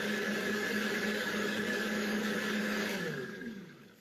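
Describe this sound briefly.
Countertop blender motor running at a steady high speed, blending a thick orange-peel mixture.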